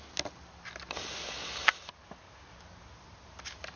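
Spent 5.7x28 brass casings clicking lightly inside a gutted aluminium magazine as it is handled, a few scattered clicks with the sharpest about two seconds in. A brief rush of hiss lasting about a second comes just before it, over a steady low rumble.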